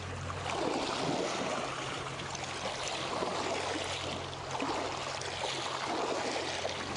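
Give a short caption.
Water lapping and splashing in a steady, rolling wash.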